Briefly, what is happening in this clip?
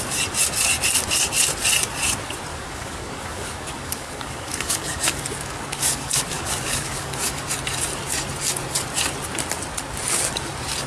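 Camillus Carnivore machete blade cutting into a thin wooden branch.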